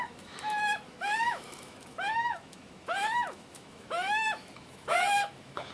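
Juvenile Australian magpies begging for food: a steady run of repeated calls, each about half a second long and arching up then down in pitch, about one and a half calls a second.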